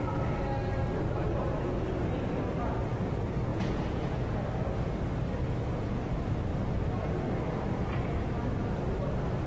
Ascolto il tuo cuore, città. I listen to your heart, city. Several chapters **SCROLL DOWN FOR ALL RECORDINGS** - Night with Brian Eno video in background in the time of COVID19 Soundscape
"Night with Brian Eno video in background in the time of COVID19" Soundscape
Chapter CXL of Ascolto il tuo cuore, città. I listen to your heart, city
Wednesday November 11th 2020. Fixed position on an internal terrace at San Salvario district Turin, fifth day of new restrictive disposition due to the epidemic of COVID19.
On the terrace I was screening video “Brian Eno - Mistaken Memories Of Mediaeval Manhattan”
Start at 10:41 p.m. end at 11:06 p.m. duration of recording 25’05”